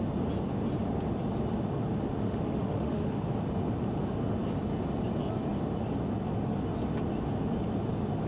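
Steady jet engine and airflow noise heard inside the cabin of an Airbus A330-300 in the climb after takeoff, from its Rolls-Royce Trent 700 turbofans. The noise is even and low-heavy, with no change in level.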